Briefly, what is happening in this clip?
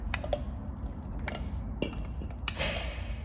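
Light scattered clicks and taps of a pump oil can and a steel connecting rod being handled over the crankshaft while oil goes onto the journals.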